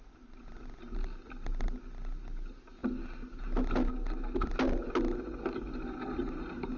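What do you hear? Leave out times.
Wind and road noise from a moving bicycle, rushing over the microphone and growing steadily louder as the ride picks up speed.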